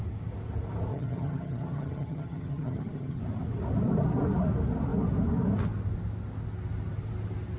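Military jet aircraft flying overhead: a loud, steady engine rumble that swells about three and a half seconds in and eases off again near six seconds.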